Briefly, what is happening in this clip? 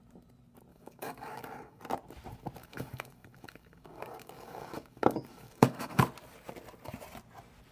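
Cardboard parcels being handled and opened by hand: packing tape and cardboard tearing, packing material crinkling, and a scatter of sharp knocks as boxes and items are put down.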